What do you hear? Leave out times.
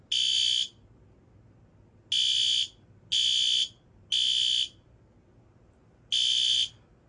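Fire alarm horn strobe sounding in the temporal-3 evacuation pattern.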